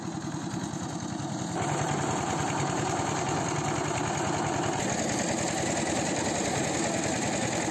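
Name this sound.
engine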